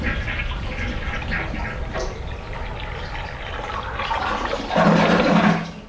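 Toilet flushing: a steady rush of water that swells loudest about five seconds in, then fades out.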